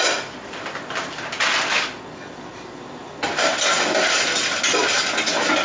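Stainless-steel double boiler: its metal lid and a spoon clank and knock against the pot in several bursts, with scraping in between as chocolate chips are stirred in it to melt.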